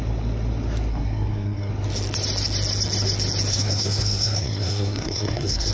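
Spinning reel giving a steady high buzz while a trout is played on light line, starting about one and a half seconds in over a low steady hum.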